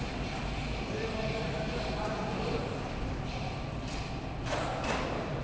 Avenue Gabriel Péri, Saint-Ouen, France - Station de Metro, Garibaldi
Garibaldi metro station (internal microphones on Tascam DR-40)
25 January, 09:45